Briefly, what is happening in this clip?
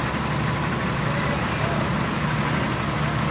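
Heavy diesel engine running steadily, a constant low drone that does not rise or fall, from the crane or the lowbed trailer's truck on the site.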